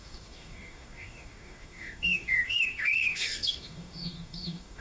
Nötö, Finland - Night-time birds on Nötö
Bird calls from the trees on Nötö in the night, around 23:30, with the sun barely gone down.